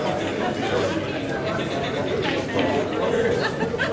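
Background chatter of many people in a large hall, with no single clear voice, and a few brief sharp clicks.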